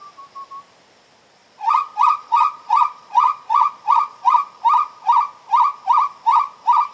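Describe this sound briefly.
Wood-quail (uru) call blown on a pio, a hand-held hunting call, to lure the birds in. A softer wavering trill comes first.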